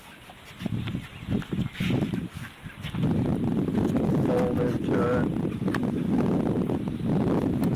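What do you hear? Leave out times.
Sandpaper being handled, folded and pressed into the clamp of an electric finishing sander close to the microphone: crinkling, rustling paper and handling knocks.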